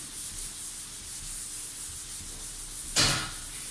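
Whiteboard eraser rubbing across a whiteboard as written words are wiped off: a faint, steady scrubbing hiss, with a louder stroke about three seconds in.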